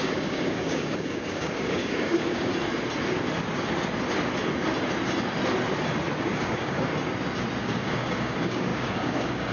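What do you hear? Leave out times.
Freight train wagons (container flats and box vans) rolling past at close range: a steady rumble and clatter of steel wheels on the rails.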